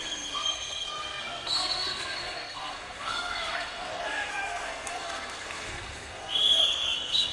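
Many voices in a large echoing hall, with coaches and spectators calling out over one another. Several short high-pitched tones cut through, the loudest about six and a half seconds in.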